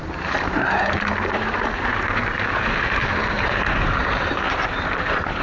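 Mountain bike tyres crunching and hissing over a gravel path as the bike gets rolling about half a second in, with a few sharp clicks near the end.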